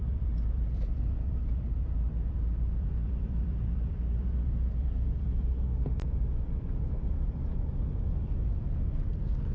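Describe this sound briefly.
Four-wheel drive travelling along an unsealed dirt road, heard from inside the cabin: steady, low road and engine noise from the tyres on the gravel surface.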